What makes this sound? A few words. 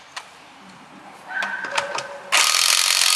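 impact wrench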